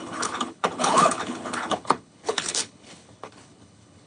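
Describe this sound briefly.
Baby Lock Brilliant computerized sewing machine stitching fabric in short runs, its motor whining up in pitch as each run starts.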